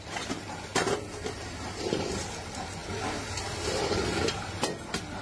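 Aluminium kadhai being handled: a few sharp metal clicks, one about a second in and three near the end, over a steady workshop machine hum and noise.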